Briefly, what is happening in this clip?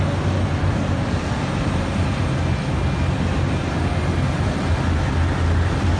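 Liebherr 984 mining excavator's diesel engine running steadily and hard through its dig-and-load cycle, with a deep, even drone.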